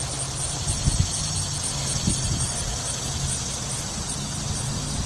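Wind buffeting the microphone in gusts, over a steady low hum and a faint, fast, high-pitched pulsing.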